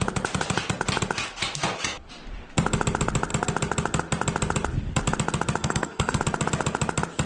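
Airsoft rifle firing long, rapid full-auto bursts, each shot a sharp click, with a short break a little after two seconds in and a few brief pauses after.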